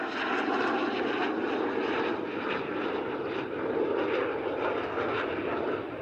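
Jet noise of a Canadair NF-5 fighter's twin General Electric J85 turbojets as it flies past, a steady dense roar that swells about half a second in and stays loud.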